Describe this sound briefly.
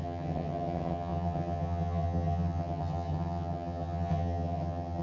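NABI 42 BRT transit bus engine and drivetrain heard from inside the passenger cabin, running steadily with a whine over a low hum.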